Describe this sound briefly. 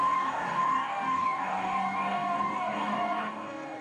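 Pierce fire trucks' sirens and air horns on an emergency response: sirens wailing with slow falling glides.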